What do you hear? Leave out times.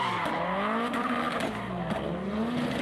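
A car doing donuts.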